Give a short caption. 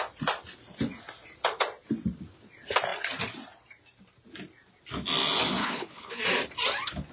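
Great horned owlets giving raspy hissing calls.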